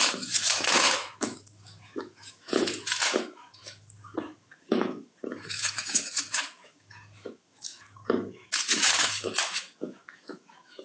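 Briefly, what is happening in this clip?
Close chewing and crunching of hard pieces of edible baked clay and slate, with many short sharp crackles. There are several louder, longer bouts of crunching.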